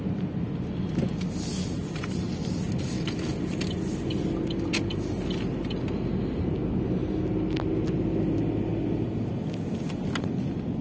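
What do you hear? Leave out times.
A car driving, heard from inside the cabin.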